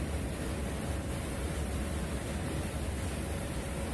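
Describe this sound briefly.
Steady low rumble of a ship underway, with wind buffeting the microphone and water wash, and a faint steady hum over it.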